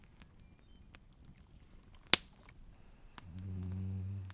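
Campfire crackling: scattered small crackles with one sharp pop about halfway through. Near the end a low, closed-mouth "mm-hmm" is hummed for about a second.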